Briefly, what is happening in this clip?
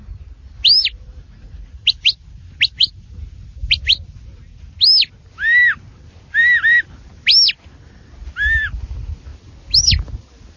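Shepherd's whistle commands to a working sheepdog: a run of loud, pure whistle notes, some in quick rising pairs, some longer notes that rise and fall, and a few lower falling ones.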